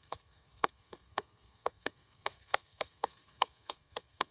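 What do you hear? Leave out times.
A finger flicking the rind of a ripe pineapple still on the plant.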